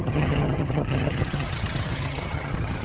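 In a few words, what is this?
telehandler engine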